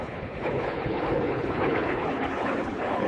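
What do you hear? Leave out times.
Jet noise from a pair of Dassault/Dornier Alpha Jets flying over in formation, their turbofan engines growing steadily louder through the pass.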